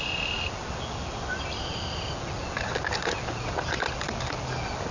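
A few sharp clicks and taps of clear plastic cups being handled during bait mixing, clustered from about three to four and a half seconds in, over a steady low outdoor hum. A faint short high chirp sounds near the start.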